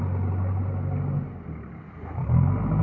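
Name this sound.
backhoe loader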